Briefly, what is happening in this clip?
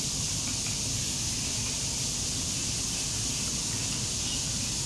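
Steady outdoor background noise: a constant high-pitched hiss over a low rumble, with no distinct events.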